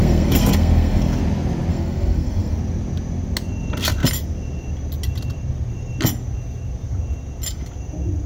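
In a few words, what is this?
hydraulic pump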